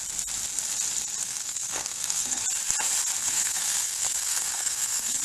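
Sweet corn kernels sizzling in butter in a nonstick kadhai over a low gas flame: a steady hiss with fine scattered crackles, while a spatula stirs through the kernels.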